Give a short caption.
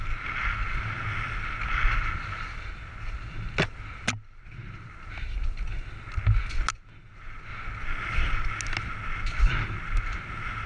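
Mountain bike descending a rough dirt singletrack, heard through a helmet-mounted GoPro: constant wind buffeting and trail rumble with a steady high buzz, broken by a few sharp knocks as the bike hits bumps.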